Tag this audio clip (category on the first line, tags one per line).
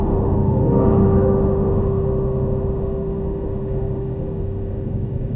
Soundscapes > Other
dischordant
storm
strings
swells
wind